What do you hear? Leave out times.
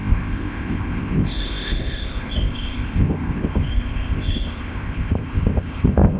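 Traffic heard from a moving vehicle.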